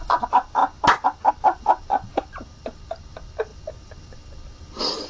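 A person laughing in a quick run of short 'ha' pulses that fade away over about four seconds, with a sharp click about half a second in.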